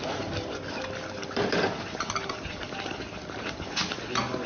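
A spoon stirring and scraping a semolina, sugar and hot milk mixture in a stainless-steel saucepan, with two sharp clinks of the spoon against the pan about one and a half seconds in and a few lighter ones near the end.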